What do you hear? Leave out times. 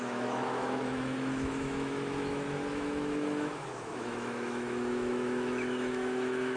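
Distant classic rally car accelerating hard along a tarmac stage.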